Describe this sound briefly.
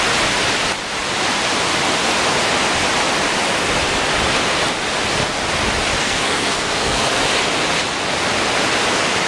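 Strong gusting wind buffeting the microphone over storm waves breaking on a lakeshore. A steady rush of noise, with a few brief lulls.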